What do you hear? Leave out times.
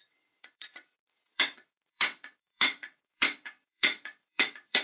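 Hammer blows ringing on a tapered round drift being driven through a freshly punched hole in hot round bar over the anvil's pritchel hole. A few scattered blows come first.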